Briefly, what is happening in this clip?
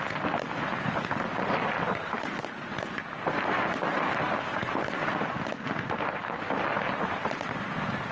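Aerial fireworks display.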